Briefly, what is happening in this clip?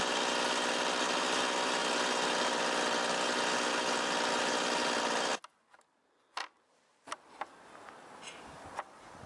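Stihl MS 180 two-stroke chainsaw engine starting.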